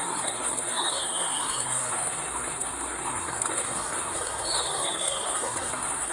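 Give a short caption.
Steady high-pitched trill of insects.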